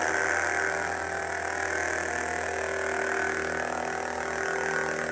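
Hasbro Force FX Darth Maul lightsaber playing its steady, low idle hum from its built-in speaker with the blade lit.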